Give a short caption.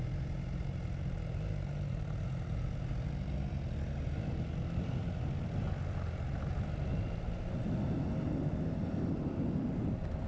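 BMW S1000 XR inline-four engine running as the motorcycle pulls away and rides along, under a steady heavy rumble of wind on the helmet microphone.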